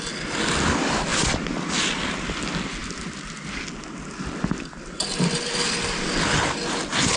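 Spinning reel on a short ice-fishing rod being wound in while a hooked fish bends the rod, with gear and ratchet-like mechanical noise and a few sharp clicks.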